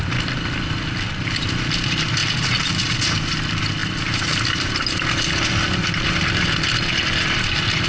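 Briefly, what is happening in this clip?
Honda CRF dirt bike's single-cylinder four-stroke engine running at low speed, its note rising and falling with small throttle changes as the bike picks its way over loose rocks, with scattered clicks.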